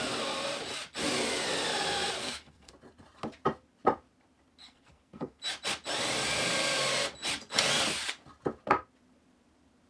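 Cordless drill turning a countersink bit into the pilot holes of a framing-lumber 2x3 brace, countersinking them for the screw heads. It runs in two pairs of short runs of about a second each, with small clicks and knocks between.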